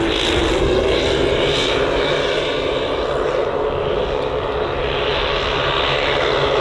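The twelve 10 cc OS engines of a 1:10 scale RC Dornier Do X flying boat running together in flight: a steady multi-engine drone.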